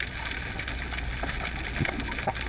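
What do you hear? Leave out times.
Underwater ambience heard through a GoPro's waterproof housing.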